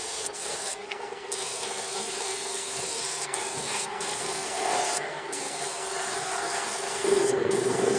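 Gravity-feed air spray gun hissing as it sprays paint, cut off in several short breaks when the trigger is let go. A steady hum runs underneath and grows louder about six and a half seconds in.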